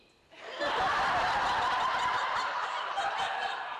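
Theatre audience laughing loudly, the laughter rising suddenly about a second in and holding.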